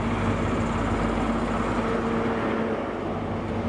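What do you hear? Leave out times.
Diesel High Speed Train with a Class 43 power car approaching and running in alongside the platform.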